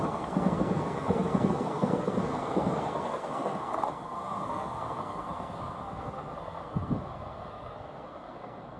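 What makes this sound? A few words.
train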